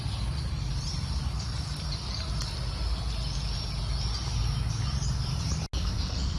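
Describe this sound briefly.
Outdoor ambience: a steady low rumble with faint high chirping above it, broken by three brief dropouts to silence.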